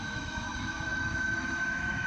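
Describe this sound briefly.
Škoda Vagonka 1Ev (ČD class 471 CityElefant) double-deck electric multiple unit moving through the station: a steady high whine over the rumble of its wheels on the rails.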